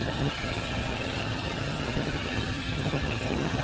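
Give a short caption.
Fishing trawler's engine running steadily: a low rumble with a constant hum over it.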